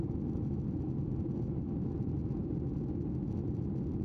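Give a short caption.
Loud, steady cabin noise of a Boeing 737-800 in its climb after takeoff: CFM56 engines and airflow heard from inside the cabin as an even low rumble, with a faint steady hum above it.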